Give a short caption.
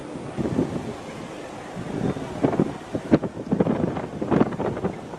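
Wind buffeting the microphone in uneven gusts over a steady rush.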